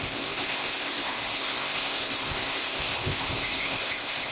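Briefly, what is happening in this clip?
Sauce with meatballs and minced meat simmering in a steel wok over a gas burner: a steady, even hiss.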